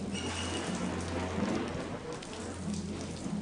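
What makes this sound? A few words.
thunderstorm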